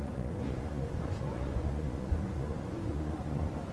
mettmann, st.lambertuskirche, glocken - mettmann, st.lambertus kirche, atmo im kirchturm
aufnahme in der kirchturmspitze - im glockenturm, mittags
soundmap nrw:
social ambiences/ listen to the people - in & outdoor nearfield recordings